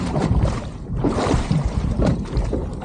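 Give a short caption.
Big tuna thrashing in the water against the side of a small boat while held on the gaff: irregular splashes and sloshing with several sharp knocks.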